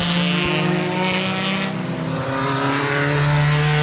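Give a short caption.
Vintage race car engine running hard through a hairpin and accelerating away, its note rising as it pulls out of the corner.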